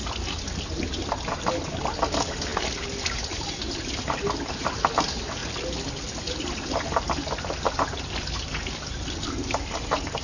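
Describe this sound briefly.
Water wheel turning.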